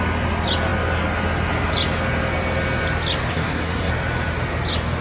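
Steady low hum of outdoor background noise, with a short, high, falling chirp repeated about every one and a half seconds.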